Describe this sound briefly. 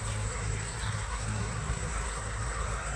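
Honeybees buzzing around the hives as a steady low hum.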